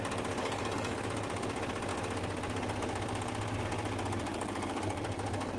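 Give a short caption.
Singer 8280 electric sewing machine running fast and steady, stitching a decorative pattern stitch through fabric.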